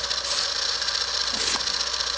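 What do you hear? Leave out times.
Steady mechanical running clatter over a low hum.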